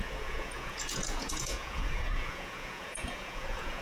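Computer keyboard keys clicking faintly: a quick run of several keystrokes about a second in, then a single click near the end.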